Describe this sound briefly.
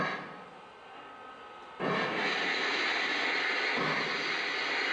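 O gauge model train's locomotive sound running as the train creeps forward.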